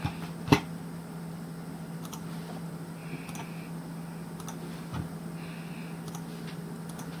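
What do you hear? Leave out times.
A few sharp clicks.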